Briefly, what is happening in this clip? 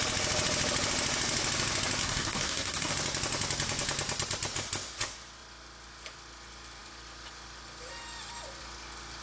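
Air-over-hydraulic bottle jack's pneumatic pump running under air pressure.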